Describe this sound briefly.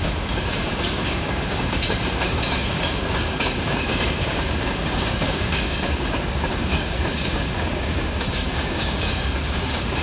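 Freight train of covered hopper wagons rolling past at close range: a steady rumble of steel wheels on rail with clicks as the wheels cross the rail joints.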